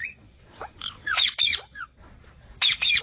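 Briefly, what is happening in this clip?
Indian ringneck parakeet giving short, high-pitched calls, some single and some in quick runs of two to four, with short pauses between.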